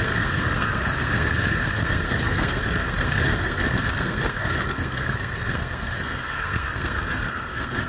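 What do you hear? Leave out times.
Motorcycle riding at speed: engine noise mixed with heavy wind rush on the microphone from a strong crosswind.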